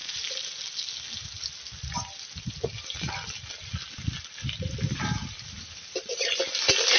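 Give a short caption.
Potato sticks sizzling as they fry in hot mustard oil in a kadai.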